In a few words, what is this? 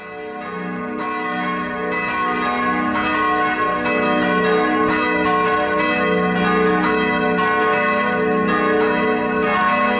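church bell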